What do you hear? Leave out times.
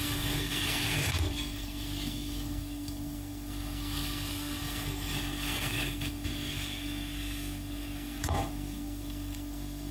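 Large cleaver-shaped Almazan kitchen knife slicing thin rounds off a lemon on a wooden cutting board: soft cutting and scraping.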